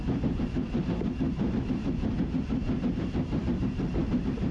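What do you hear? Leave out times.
0-6-0 saddle tank steam locomotive and its carriages running along the line: a steady, loud rumble of the engine working and wheels on rail.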